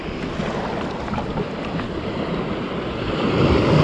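Shallow surf water lapping and sloshing, with wind on the microphone; the water noise swells louder near the end.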